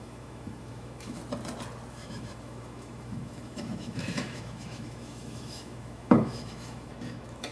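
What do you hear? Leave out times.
Kitchenware being handled: scattered light clinks and knocks of dishes and utensils.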